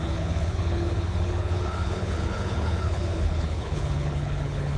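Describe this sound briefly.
Cabin sound of a 2006 Blue Bird Ultra LF CNG transit bus under way: its rear-mounted Cummins Westport B Gas Plus natural-gas engine and Allison transmission run with a deep, steady rumble that grows louder as the bus picks up speed.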